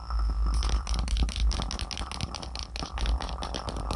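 A boxed tarot deck being handled in its cardboard box: a quick, dense run of light clicks, taps and rustles, over a steady low hum.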